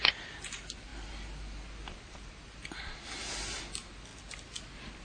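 A few faint computer mouse clicks, one sharper click near the start, over quiet room tone.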